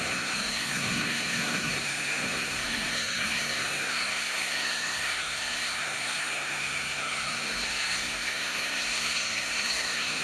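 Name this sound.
rotary polisher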